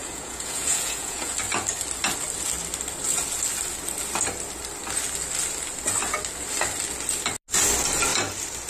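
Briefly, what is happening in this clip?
Steel spatula stirring and scraping a dry fry of brinjal pieces, cashews and peanuts around a stainless steel kadai, with frequent clinks of metal on metal over a steady sizzle of hot oil.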